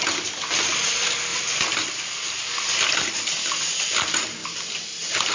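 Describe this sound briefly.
Automatic play-dough tub sorting and capping machine running: a continuous mechanical rush dense with small clicks and clatter as the tubs and caps are fed and capped, over a faint steady hum.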